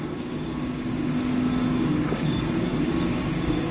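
Steady drone of chiller-plant machinery with a low hum tone running through it, growing slightly louder about a second in.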